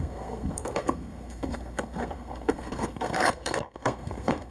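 Scissors cutting into a thin cardboard toy box: a string of sharp snips and scrapes, with a flurry about three and a half seconds in and one more sharp snip near the end.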